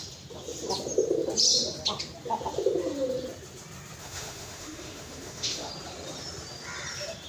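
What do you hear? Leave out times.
A flock of pigeons flapping their wings and cooing.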